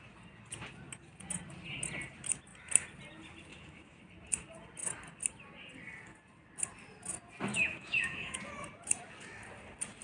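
Large steel tailor's shears snipping through cloth, a series of short crisp cuts at irregular intervals, trimming the excess fabric from a piping strip.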